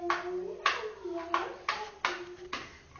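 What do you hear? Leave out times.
A child humming a wordless tune in long held notes, broken by about ten sharp, irregularly spaced hand taps.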